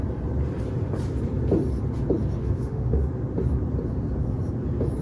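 Stylus writing on an interactive touchscreen whiteboard: a few faint taps and strokes over a steady low room hum.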